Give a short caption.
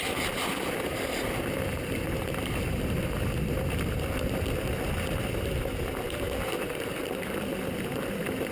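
Continuous rumble and rattle from a camera mounted on a moving Segway rolling along a dirt trail, with wind buffeting the microphone.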